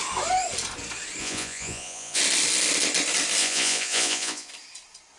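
Toy remote-control helicopter's small electric motor and rotor whirring: a rising whine about one and a half seconds in, then a steady whir that cuts out about four and a half seconds in.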